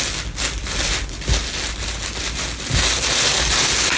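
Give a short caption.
Fabric cat tunnel rustling in quick bursts as a cat pounces on it and shoves it across the floor.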